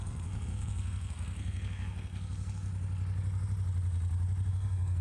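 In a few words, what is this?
motor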